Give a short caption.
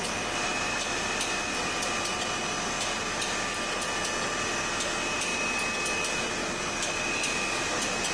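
Twin-screw plastic sheet extrusion line running.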